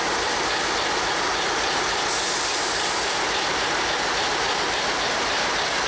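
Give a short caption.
Standing locomotive running, a loud, steady, even rushing noise with no separate knocks or beats.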